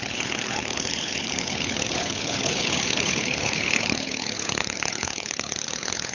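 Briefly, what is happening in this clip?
Small long-shaft outboard motors on võ lãi boats running on the river, several at once, making a steady overlapping engine drone.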